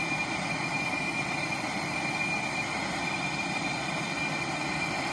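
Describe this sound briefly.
Brazing torch burning steadily, a continuous hissing rush of flame with a thin steady high whistle, as it heats a copper tube joint on a refrigerator compressor ready for brazing.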